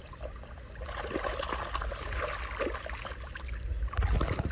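Hooked common carp splashing and thrashing in shallow water at the shoreline as it is landed, with a loud thump about four seconds in.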